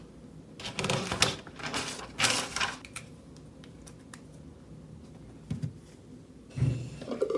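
Typing on a laptop keyboard in a few short bursts of key clicks, with quiet pauses between them.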